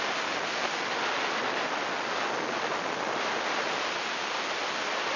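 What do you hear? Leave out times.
Compressed air from a scuba cylinder blasting out of a ruptured medium-pressure regulator hose.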